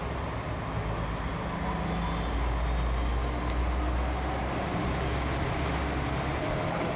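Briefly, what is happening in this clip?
Single-car KiHa 120 diesel railcar moving slowly through the station.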